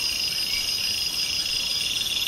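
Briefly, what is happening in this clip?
Night insects, crickets among them, trilling steadily in high chirping trains.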